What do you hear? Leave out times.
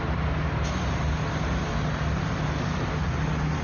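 Paint-booth ventilation running with a steady low hum, under the hiss of a compressed-air paint spray gun. The hiss drops away briefly a few times as the trigger is let off between passes.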